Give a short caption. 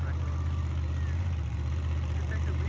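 Classic 1979 Ford-bodied monster truck's big engine revving in several pushes.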